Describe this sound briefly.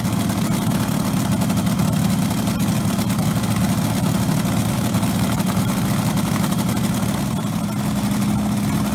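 Supercharged V8 of a front-engine dragster, up on wheel stands for a warm-up, idling steadily and loudly.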